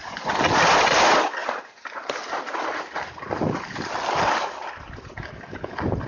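Skis scraping and hissing over packed snow during a downhill run, mixed with wind buffeting the camera microphone. The noise comes in swells, loudest about a second in.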